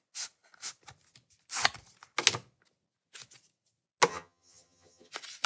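Small cardboard product box being handled and unpacked: irregular short scrapes and taps as the inner box comes out of its printed sleeve and its lid is worked open.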